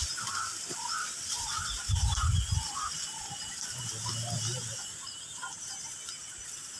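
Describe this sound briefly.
Hill rice being harvested by hand, with scattered sharp clicks as the stalks are cut, against a steady high buzz of insects.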